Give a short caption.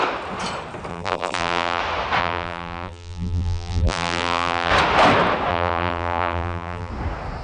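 Combat gunfire.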